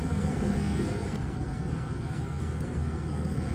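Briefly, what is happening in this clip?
Steady low rumble of road traffic passing the open shop front.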